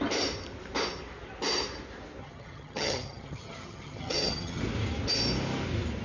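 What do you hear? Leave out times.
Sharp metallic clinks, about eight of them at irregular intervals, each ringing briefly at the same high pitches, like light metal being knocked.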